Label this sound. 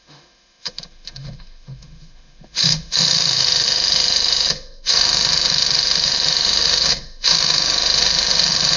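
impact wrench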